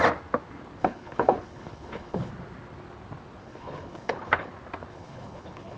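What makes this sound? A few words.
cordless drill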